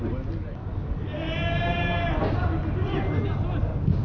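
A single long, flat-pitched shouted call lasting about a second, held on one note, in the middle, from someone on a football pitch, with scattered distant shouts around it.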